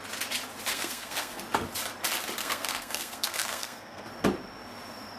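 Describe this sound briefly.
Metal spoon stirring liquid in a glass measuring cup.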